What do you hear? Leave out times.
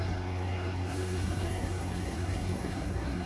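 Tri-Rail commuter train rolling slowly past: a steady low diesel drone and wheels rumbling on the rails.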